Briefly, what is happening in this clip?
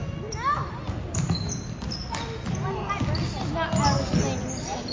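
A basketball bouncing on a hardwood gym floor during a game, with players and spectators shouting over it in a large gymnasium.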